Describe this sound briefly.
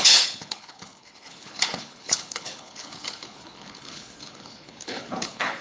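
Handling noise as a double-pole miniature circuit breaker is fitted into its plastic box and its terminal screws are worked with a screwdriver: scattered knocks, clicks and rattles of plastic and metal.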